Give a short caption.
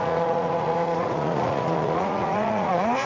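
Formula 1 car's V8 engine held at a steady note.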